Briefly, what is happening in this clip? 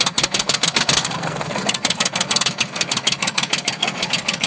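BM Volvo 320 Buster tractor engine on a cold start.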